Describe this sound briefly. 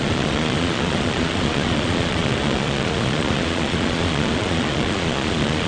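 Tiered waterfall cascading over rock ledges: a steady, even rush of falling water.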